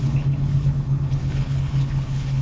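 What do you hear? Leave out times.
Steady low hum of a car's engine idling, heard inside the cabin, with a few faint rustles of sandwich wrapper paper.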